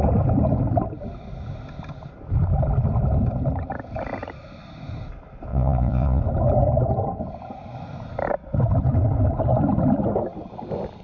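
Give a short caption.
Muffled water sloshing and gurgling around a GoPro's waterproof housing as it moves underwater and at the surface.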